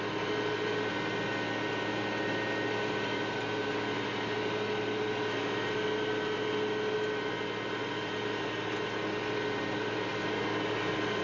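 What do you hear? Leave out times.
IH 3788 2+2 tractor's six-cylinder turbo-diesel engine running steadily under load while pulling a chisel plow through cornstalks, heard from inside the cab. A constant drone with several steady tones and no change in pitch.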